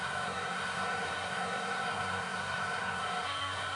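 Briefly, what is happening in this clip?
Steady electric motor hum over a light hiss, as from an air compressor feeding a spray gun.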